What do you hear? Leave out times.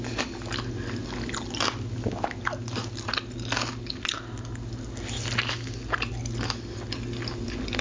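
A person biting into and chewing a cheeseburger, with many short, irregular mouth clicks over a steady low hum.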